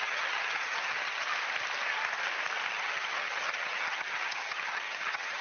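Audience applauding steadily, a dense stream of hand claps.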